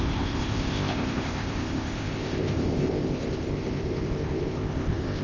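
A motor vehicle's engine running steadily as it drives through shallow floodwater, with the wash of water around the wheels.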